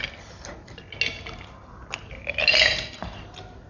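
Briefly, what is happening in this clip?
Close-miked chewing and biting of doughnuts and mango slices.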